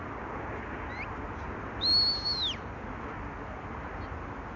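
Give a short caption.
Sheepdog handler's whistle commands to a working Border Collie.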